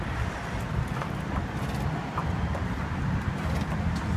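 A steady low rumble of outdoor background noise, with a few faint, scattered clops of horses' hooves on the pavement as they walk.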